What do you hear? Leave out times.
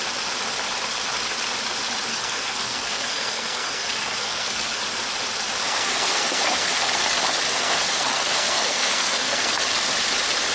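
A stream running: a steady rush of water whose level steps up and down a few times.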